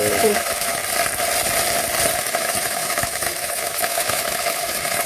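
Hot oil sizzling in a kadhai as fresh moringa leaves are dropped in and pressed down by hand: a steady frying hiss with faint small crackles.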